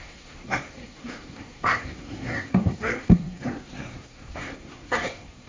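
Pigs in a pen giving short, rough calls, about ten of them at uneven intervals, the loudest near the start, about two seconds in and about five seconds in.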